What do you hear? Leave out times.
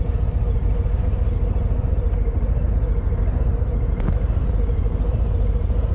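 Harley-Davidson Milwaukee-Eight 117 V-twin motorcycles running, a heavy low rumble.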